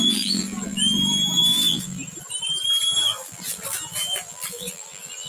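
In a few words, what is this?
bird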